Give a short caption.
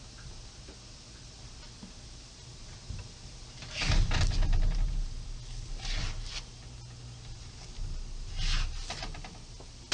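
Layered pancakes cooking on a flat griddle, with a steady faint sizzle.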